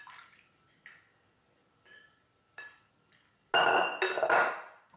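A spatula taps and scrapes against a plastic mixing bowl a few times. About three and a half seconds in comes a louder clatter of three quick knocks: the bowl and spatula being set down on the counter.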